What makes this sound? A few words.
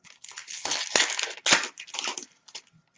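card pack wrapper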